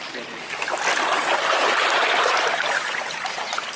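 Small waves washing and lapping against a rocky shoreline, swelling louder in the middle.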